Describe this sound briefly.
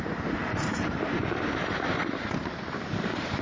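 Fireworks going off in an irregular run of sharp bangs and crackles. Road traffic passes close by.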